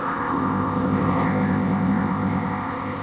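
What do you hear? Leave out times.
A distant engine running steadily, a constant low hum that neither rises nor falls.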